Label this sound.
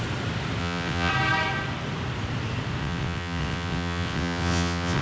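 street traffic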